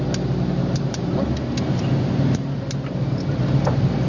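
Sharp metallic clicks and clinks of a wrench working on the cylinder-head bolts of a Kia Bongo engine as they are torqued down, coming irregularly two or three times a second over a steady low machine hum.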